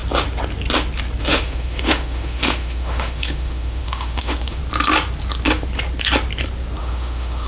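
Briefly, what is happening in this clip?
Close-miked chewing of half-cooked, crispy green beans: a long run of irregular, crisp crunches and mouth clicks.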